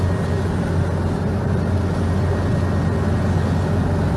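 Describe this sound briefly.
Helicopter cabin noise from inside the passenger cabin: engine and rotor running with a steady low drone and a faint high whine.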